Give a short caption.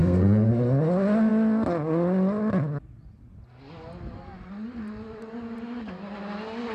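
Rally cars at full speed on a loose gravel stage, one after another in separate shots: engines revving hard, pitch climbing and dropping through gear changes and lifts. The sound breaks off abruptly between cars.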